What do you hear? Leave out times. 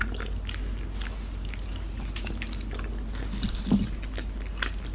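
Close-miked chewing of soft, creamy shrimp gratin, with many small wet mouth clicks. Chopsticks tap against the glass dish now and then.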